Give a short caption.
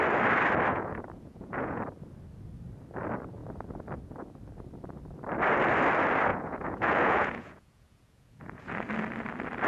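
Wind buffeting a helmet-mounted camera's microphone and the hiss of sliding through powder snow during a fast downhill run.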